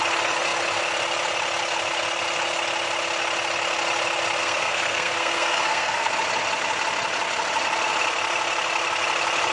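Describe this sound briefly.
International WorkStar truck's diesel engine idling steadily.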